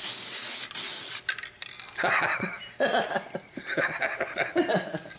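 Aerosol cleaner can spraying in one long hiss for the first second and a half or so, washing residue off a bare metal gun receiver, then cutting off.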